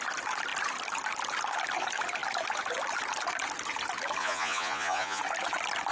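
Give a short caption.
A small creek trickling and gurgling over rocks.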